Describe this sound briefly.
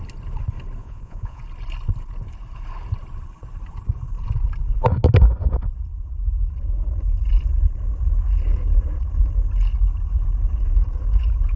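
Sea water sloshing and gurgling against an outrigger fishing boat, under a steady low rumble.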